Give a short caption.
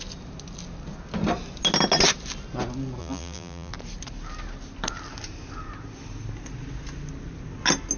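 Metal clicks and clinks of a hand tool and brass fittings being worked at an air conditioner outdoor unit's service valve. There are scattered single clicks.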